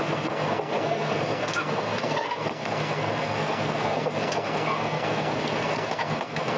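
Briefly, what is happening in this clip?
Japanese KiHa diesel railcar running, heard from inside at the bellows gangway between two cars: a loud, steady running noise with a low engine hum, broken by scattered sharp clicks of the wheels over rail joints.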